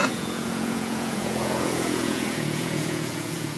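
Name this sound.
vehicle engine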